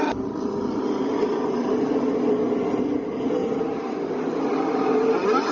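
Formula One cars' engines running as the cars drive along the main straight, a steady mechanical drone with a rising rev near the end.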